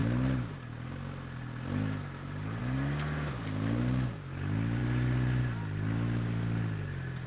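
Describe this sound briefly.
Off-road buggy engine revving up and down in repeated surges.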